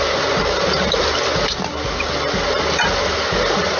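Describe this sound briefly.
Diced raw potato dropped by the handful into a stainless steel pot of mince, with scattered knocks and clatter against the pot.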